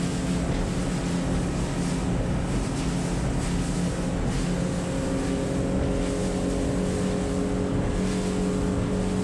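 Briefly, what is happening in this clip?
200 HP Mercury outboard running hard with the boat on plane, a steady engine drone over the rush of water and spray along the hull, heard from inside the helm cabin.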